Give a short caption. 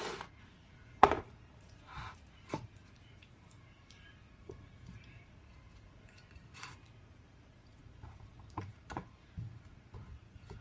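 Hands pressing marinated shrimp, potato and onion down into a glass jar: soft rubbing and scattered small clicks.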